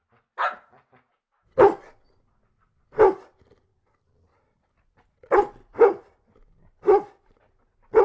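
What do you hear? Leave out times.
Golden retrievers barking.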